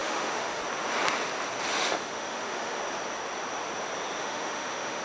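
Steady outdoor background hiss with a thin, steady high-pitched whine, and two soft swells of noise in the first half.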